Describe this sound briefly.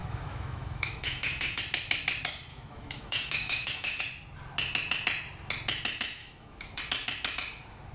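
Quick, light hammer taps on a steel socket used as a driver, seating a bearing and oil seal into a motorcycle sprocket hub.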